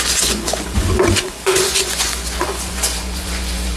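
Scattered rustles of paper and small knocks picked up by desk microphones, over a steady low room hum; the loudest knock comes about a second in.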